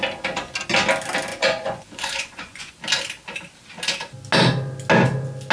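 A ratchet wrench clicking in short runs as it tightens a bolt, then about four hard hammer blows on a drilled steel brake disc, the disc ringing after each. The blows are meant to break the disc free of a hub it has rusted onto.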